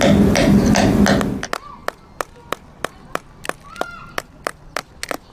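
Repeated sharp taps on an ostrich eggshell, about three a second, chipping through the hard outer shell.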